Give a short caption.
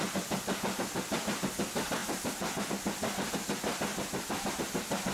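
BR Standard Class 7 'Britannia' Pacific 70013's two-cylinder steam engine working hard, its exhaust beating quickly and evenly.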